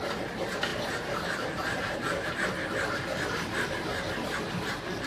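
Hand saw cutting wood in a steady run of back-and-forth strokes, a rasping scrape on each stroke.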